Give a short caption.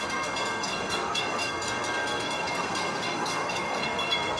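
Four diesel locomotives heading a freight train, their engines working as they approach.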